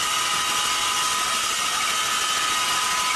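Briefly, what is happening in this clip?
Horizontal band sawmill running steadily through a large timber block: a constant high whine over a hiss.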